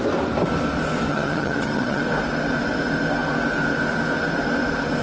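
Steady hum and whir inside a passenger elevator car riding between floors, with a constant high tone over it; the recording is sped up to double speed, raising its pitch.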